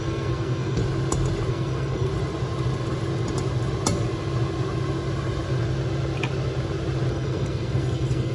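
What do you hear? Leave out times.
Steel pot of rice porridge boiling over high heat, heard as a steady low rumble and hum.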